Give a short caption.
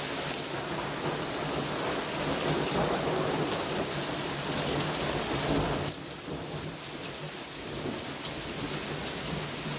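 Heavy thunderstorm rain pouring steadily.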